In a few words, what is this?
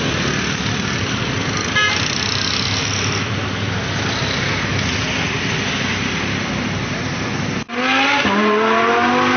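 road traffic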